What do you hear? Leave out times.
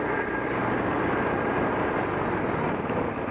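KTM 640 Adventure's single-cylinder four-stroke engine running steadily under way at riding speed.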